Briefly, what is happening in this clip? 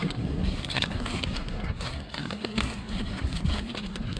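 Footsteps crunching over shell-strewn sand and marsh grass: a dense, irregular run of crisp crunches and crackles.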